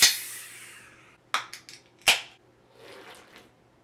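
A beer can cracked open with a sharp pop and a hiss of escaping carbonation, followed by a few small clicks and a sharper tap about two seconds in.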